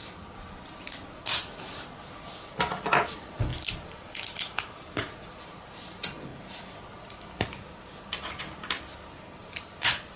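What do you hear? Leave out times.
K'nex plastic connectors and rod clicking and snapping as the pieces are handled and pushed together: a string of irregular sharp clicks.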